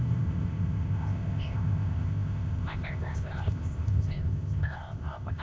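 A vehicle's engine running steadily at low speed. Its pitch drops about four seconds in as the vehicle slows, and it fades out near the end as the vehicle comes to a stop.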